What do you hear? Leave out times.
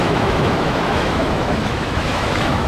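Sea waves breaking on a beach.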